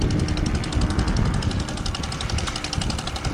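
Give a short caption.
Paramotor's engine idling steadily on the pilot's back, with gusts of wind buffeting the microphone in low, uneven surges.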